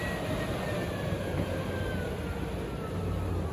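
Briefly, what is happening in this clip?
Type 74 tank's air-cooled two-stroke V10 diesel running under way.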